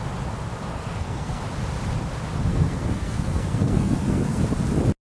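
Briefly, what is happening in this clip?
A steady rushing noise like surf or wind, heaviest at the low end, that starts abruptly and cuts off suddenly.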